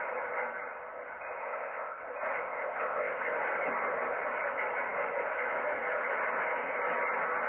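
Steady rushing static-like noise, thin and narrow like a poor radio, slowly getting louder.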